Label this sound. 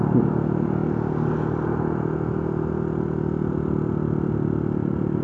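motorcycle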